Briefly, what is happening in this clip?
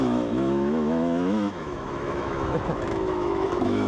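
Kawasaki KDX220's two-stroke single-cylinder engine under way, revving up and dropping back several times.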